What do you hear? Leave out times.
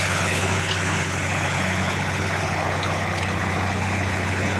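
Fendt Favorit 512 C's six-cylinder diesel engine working steadily under load while ploughing.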